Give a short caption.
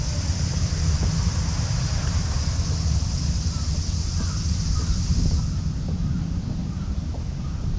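A steady, high-pitched cicada chorus over wind rumbling on the microphone.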